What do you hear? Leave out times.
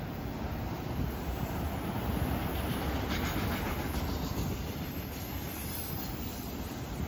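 Autorack freight cars rolling past on a curve, a steady loud rumble of wheels on rail with some clacking at the joints. Now and then a high wheel squeal rises from the curve.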